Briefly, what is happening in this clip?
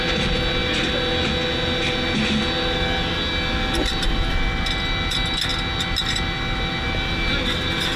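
Steady mechanical hum of machinery running inside the crew compartment of an M109 Paladin self-propelled howitzer, with scattered sharp metallic clicks and knocks from equipment being handled.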